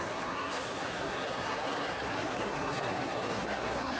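Steady, noisy outdoor background with indistinct voices, growing slightly louder.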